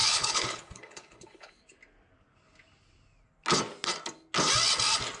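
Tecumseh HH100 single-cylinder engine being pull-started by its recoil rope three times, a long pull and then two shorter ones. It turns over on starter fluid with no carburetor fitted and does not keep running.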